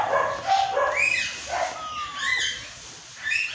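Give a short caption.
Ring-necked parakeets chattering and squawking.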